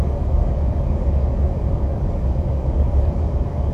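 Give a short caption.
Steady cabin noise inside a CRJ-700 regional jet on descent: a deep rumble of airflow and the rear-mounted jet engines, with a faint steady hum above it.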